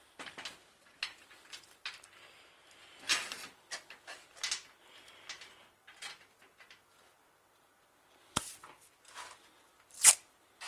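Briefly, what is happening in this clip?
Scattered handling noises of hands working a rod repair, setting and securing the rod: light taps, rustles and clicks.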